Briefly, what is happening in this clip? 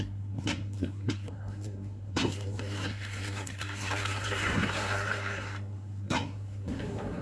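Milk pouring and sloshing in a large metal kadhai, in two stretches of splashing, with a few sharp metallic clicks of the long iron ladle against the pan. A steady low hum runs underneath.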